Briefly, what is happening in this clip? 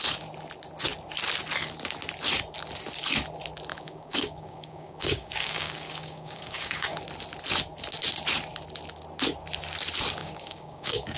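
Floam slime packed with foam beads being kneaded and squeezed by hand.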